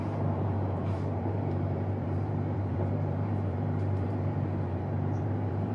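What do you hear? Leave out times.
Steady running noise inside a passenger train car: a constant low hum and rumble with a few faint clicks.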